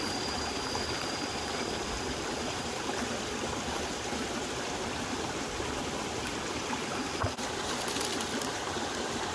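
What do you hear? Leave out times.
Steady rush of flowing river water.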